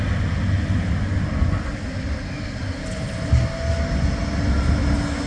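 Bombardier Flexity 2 tram approaching slowly under a speed restriction, with a faint whine that rises gently in the second half over a steady low rumble.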